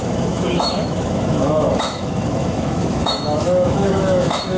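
Hammer blows on steel, as in hand-forging billhook blades: four sharp, ringing strikes about a second and a quarter apart.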